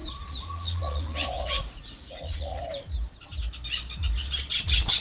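Zebra doves cooing, two short coos about a second apart, over a run of short, evenly repeated calls at about four a second and the higher chirps of other small birds.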